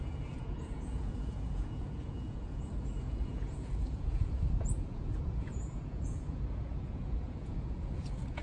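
Squirrel monkeys giving scattered short, very high-pitched chirps, some sliding down in pitch, over a steady low rumble.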